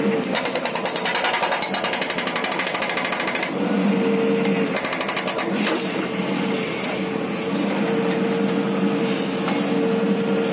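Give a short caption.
Hydraulic rock breaker on a JCB 3DX backhoe hammering rock in rapid, continuous blows, over the steady drone of the backhoe's diesel engine.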